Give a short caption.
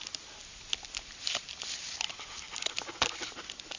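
German Shepherd gnawing a chew bone: irregular crunching and sharp cracking clicks of teeth on the bone.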